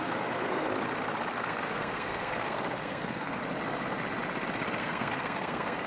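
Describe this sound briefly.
Aircraft turbine engine spooling up.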